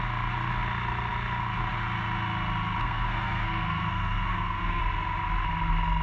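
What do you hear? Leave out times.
Motorcycle engine running steadily while riding at road speed, with wind and road noise, heard from a camera mounted low on the front fork.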